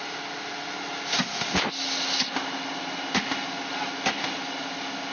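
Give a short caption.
Fire engine's diesel engine and pump running steadily at idle, a drone with several steady tones.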